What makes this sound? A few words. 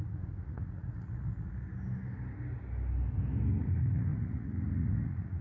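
traffic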